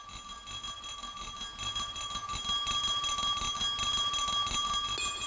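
A small bell ringing steadily, with one sharper strike near the end.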